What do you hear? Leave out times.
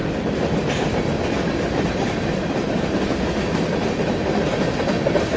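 Covered hopper cars of a freight train rolling past at a steady speed: a continuous rumble of steel wheels on rail, with clickety-clack as the wheels cross the rail joints.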